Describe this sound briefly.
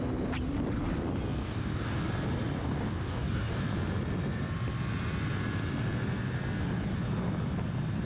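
Kawasaki Ninja 250's parallel-twin engine running at steady highway speed, heard from the rider's seat under heavy wind rush on the microphone.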